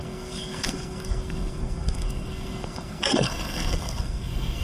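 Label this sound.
fish splash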